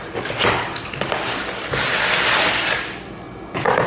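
A cardboard Priority Mail mailer being torn open: a few sharp snaps, then about a second of tearing and rustling. Tissue paper crackles as the contents come out, with the loudest snaps near the end.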